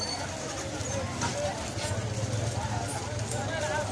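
Busy outdoor market bustle: many distant voices of shoppers and vendors talking at once, with scattered small clicks and knocks. A low steady rumble in the background grows stronger about halfway through.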